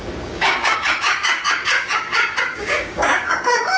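White cockatoo calling in a rapid run of short clucking calls, about five a second, starting about half a second in.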